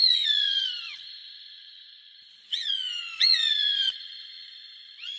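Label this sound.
hawk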